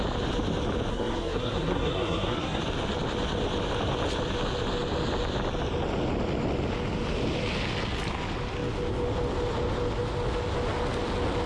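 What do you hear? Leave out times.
Onewheel GT-S electric board rolling along a dirt path, with wind buffeting the microphone, tyre noise on the dirt and a steady thin whine from its hub motor.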